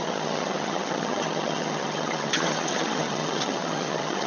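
Shallow river water running over rocks, a steady even rush, with one sharp click a little past the middle.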